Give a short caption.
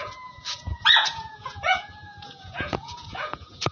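A dog barking again and again in short barks.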